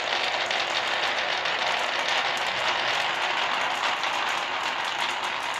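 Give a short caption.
Glass marbles on a wooden marble-run slope. First come sharp separate clicks as the marbles knock together while they are fed into the groove.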